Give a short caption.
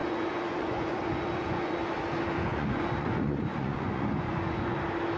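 Jet airliner engines heard from the airport.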